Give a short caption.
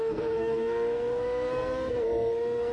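Race motorcycle engine at high revs, heard loud from an onboard camera beside the exhaust silencer.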